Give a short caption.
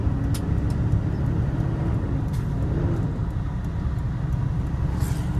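Tractor-trailer's diesel engine and road rumble heard inside the cab as the driver works up through the gears, with a few brief clicks.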